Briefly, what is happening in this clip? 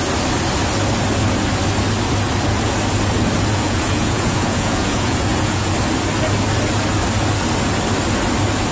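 C-130J Super Hercules in flight, heard from inside the cargo hold with the side paratroop door open: a loud, steady rush of slipstream wind with the low drone of its four turboprop engines underneath.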